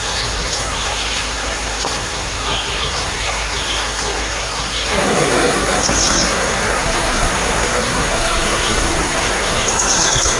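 Birds calling repeatedly: short high trills and quick swooping calls every couple of seconds. About four and a half seconds in, the steady rush of a rocky mountain stream's rapids comes in and continues under the calls.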